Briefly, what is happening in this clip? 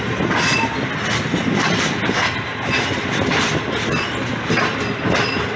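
Passenger train running along the track, heard from a coach window: a steady rush of wheel and wind noise with irregular clicks and clanks over the rails and a few faint high squeaks.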